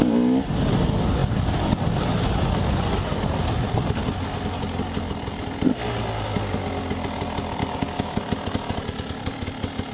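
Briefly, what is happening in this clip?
Dirt bike engine running under way on a trail, recorded from the rider's helmet, its revs rising and falling.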